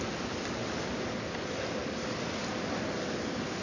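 Wind buffeting the microphone over a steady wash of choppy river water.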